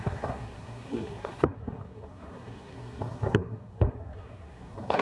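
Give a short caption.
Aerial fireworks shells bursting: an irregular run of sharp bangs, several in quick succession, with crackling between them.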